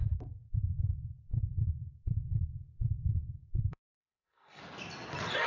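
Heartbeat-like deep bass thumps, about one every three-quarters of a second, added to the soundtrack for suspense. They cut off suddenly about three and a half seconds in. After a brief silence, a crowd cheering in the gym fades in near the end.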